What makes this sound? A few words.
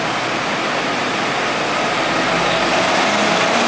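engine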